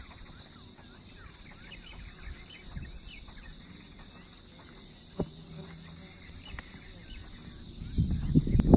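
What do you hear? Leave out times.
Insects buzzing steadily at a high pitch, with many birds chirping over them.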